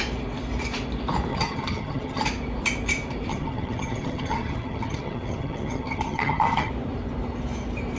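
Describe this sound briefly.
Small metal parts of a ceiling fan light kit clicking and clinking as it is fitted by hand onto the fan's switch housing: scattered light taps.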